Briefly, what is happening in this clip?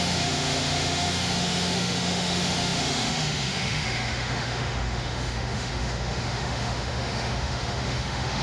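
2005 Cummins ISL inline-six turbodiesel engine running steadily on a test stand.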